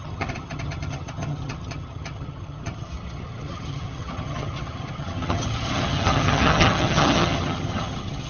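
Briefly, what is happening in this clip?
Heavy diesel earth-moving machinery running steadily.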